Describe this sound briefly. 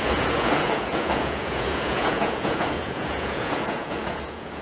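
New York City Subway F train running along the station platform: steady rumble and rail noise, with the wheels clicking over rail joints.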